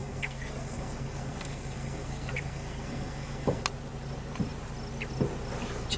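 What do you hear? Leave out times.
A vehicle engine idling with a steady low hum, with insects buzzing high and faint in the background.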